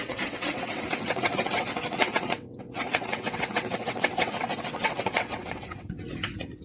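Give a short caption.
Carrot being grated on a stainless-steel box grater.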